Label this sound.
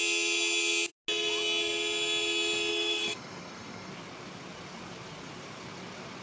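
car horn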